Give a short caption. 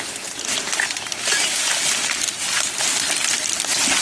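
Leafy plants rustling and crackling with many small snaps as a young mountain gorilla pulls and strips stems to eat.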